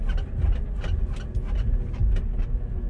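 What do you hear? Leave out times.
JCB telehandler's diesel engine running steadily, heard from inside the cab as the machine drives through floodwater, with scattered knocks and splashes over the low rumble.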